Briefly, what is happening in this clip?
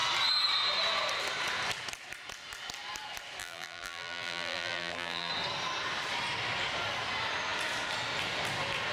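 Indoor volleyball play echoing in a large gym: repeated thuds of the ball being struck and hitting the floor, over a steady din of players' and spectators' voices.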